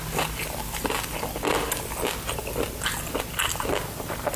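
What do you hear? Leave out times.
Biting and chewing crispy baked pork belly crackling, a run of sharp crunches all through.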